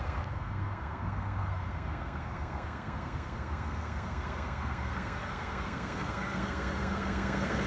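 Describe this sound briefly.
Twin-engine jet airliner passing low on final approach.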